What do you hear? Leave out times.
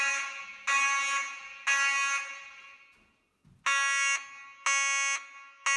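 Simplex mechanical fire alarm horn sounding the temporal-three evacuation pattern.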